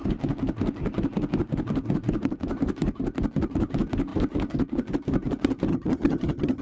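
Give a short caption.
Fuzzy squishy ball shaken very fast, giving a dense, even run of rapid swishing strokes.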